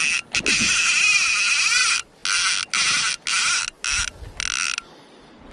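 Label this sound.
fishing reel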